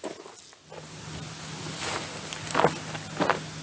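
A handful of footsteps on a wood-chip path, uneven and a little apart, over a light hiss. A steady low hum comes in about a second in and stays under the steps.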